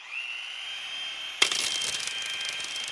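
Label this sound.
machine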